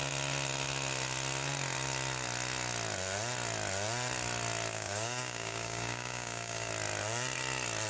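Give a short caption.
Large Stihl chainsaw running at full throttle as it bucks through a big white pine log, its pitch wavering as the chain loads up in the cut.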